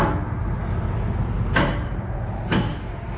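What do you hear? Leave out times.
Excavator's diesel engine running steadily, heard from inside the cab.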